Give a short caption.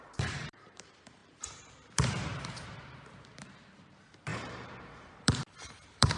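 Basketball bounced hard on a gym floor during dribbling drills, about ten sharp smacks at uneven spacing, each echoing and dying away slowly in the large hall.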